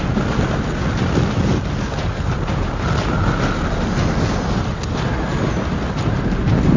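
Strong wind buffeting the microphone: a steady low rumble, with a stronger gust near the end.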